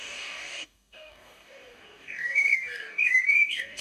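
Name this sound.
animal calls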